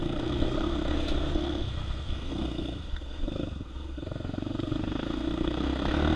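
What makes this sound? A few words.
motorcycle engine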